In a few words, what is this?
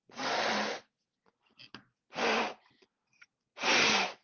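air blower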